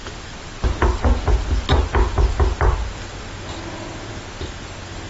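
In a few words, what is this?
paint tin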